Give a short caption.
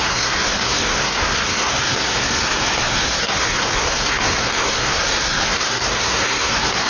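Steady rain falling on glazed earthenware crocks: an even hiss of rainfall with many small, scattered drop ticks on the jars and their lids.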